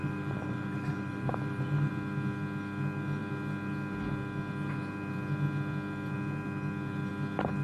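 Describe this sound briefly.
Steady electrical mains hum, a low buzz with many even overtones, with a few faint clicks along the way.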